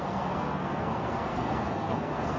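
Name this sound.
traffic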